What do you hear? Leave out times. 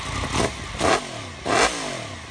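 Yamaha MT-10's crossplane inline-four engine idling steadily through a de-cat link pipe.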